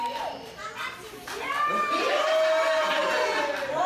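Several children's voices talking and calling out over one another, quieter at first and growing louder about halfway through.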